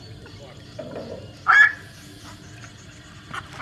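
A single short, loud bird call a little under two seconds in, over faint background bird chirps, with a few light clicks shortly before the end.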